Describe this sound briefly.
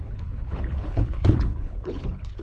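Water slapping against the hull of a drifting boat: irregular short slaps over a low rumble of wind on the microphone.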